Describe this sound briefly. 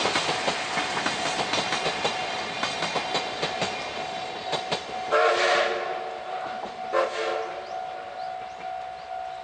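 Steam locomotive hauling passenger coaches passing close by.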